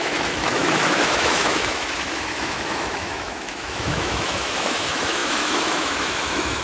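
Small waves of the Sea of Azov washing onto a sandy shore, the surf swelling and easing, with wind buffeting the microphone.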